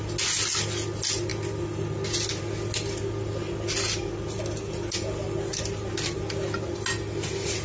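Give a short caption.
Crisp fried pita pieces being handled and laid on a plate of rice: scattered light clicks and crackles, with a steady low hum underneath.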